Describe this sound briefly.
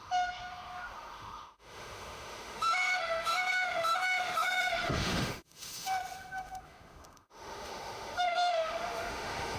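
A series of train horn blasts from several Italian regional trains, short toots and longer held notes one after another, with the rumble of the passing trains between them.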